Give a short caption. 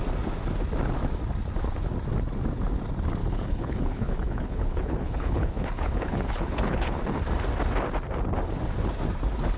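Wind buffeting the camera's microphone as a skier runs down a groomed piste, with the skis hissing and scraping on the snow in uneven surges.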